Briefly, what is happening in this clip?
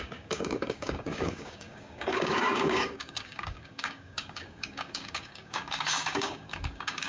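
Hands handling a plastic DX transformation-belt toy and its parts, with rustling, clicking and scraping in short bursts.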